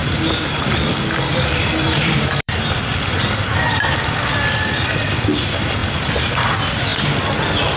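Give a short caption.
Insects buzzing.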